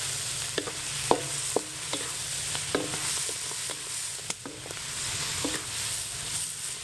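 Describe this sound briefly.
Mussels sizzling in a hot wok as they are stir-fried, a steady hiss broken by irregular knocks and scrapes of a wooden spatula against the wok.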